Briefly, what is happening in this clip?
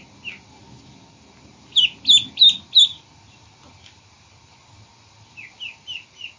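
Ducklings peeping: a few faint peeps.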